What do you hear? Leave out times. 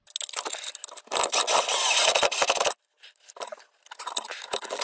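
Hands working on wiring: bundled cables rustling and scraping, with clicks and rattles of parts and tools.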